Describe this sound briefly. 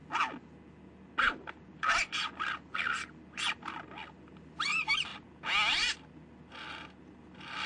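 See 'n Say toy's small plastic record turned by hand under its needle and diaphragm, playing uneven snatches of the recorded animal sounds and voice.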